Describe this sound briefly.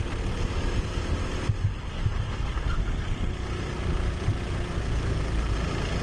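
Racing kart engine heard onboard, running hard under throttle: its pitch climbs in long rises as the kart gathers speed and falls back sharply several times as it slows, over a constant rush of wind and vibration.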